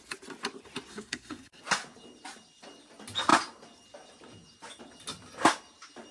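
Machete chopping into a bamboo pole: four sharp blows about a second and a half to two seconds apart, with lighter knocks between. Before them, a run of quick light taps on bamboo.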